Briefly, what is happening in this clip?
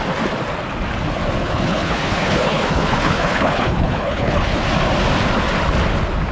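Small Lake Superior waves breaking and washing over a cobble shoreline in a steady wash of surf, with wind buffeting the microphone in a low rumble.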